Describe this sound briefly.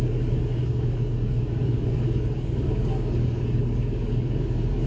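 ATR 72-500's Pratt & Whitney PW127 turboprop heard from the cabin beside the engine at takeoff power: a loud, steady propeller drone with a strong low hum, through the takeoff roll and lift-off into the climb.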